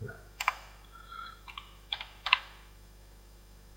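A few faint computer keyboard keystrokes, spaced unevenly over a couple of seconds, over near-silent room tone.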